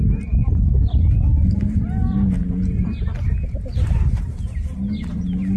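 Chickens clucking in a loose flock, many short calls overlapping. Near the end, a low, drawn-out moo from cattle begins.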